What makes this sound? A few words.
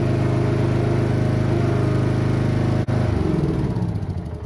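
lawn tractor engine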